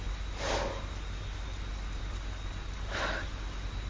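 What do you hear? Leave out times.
Steady low hiss and hum of the recording with a faint, thin high whine.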